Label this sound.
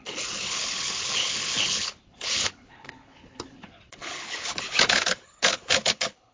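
cordless drill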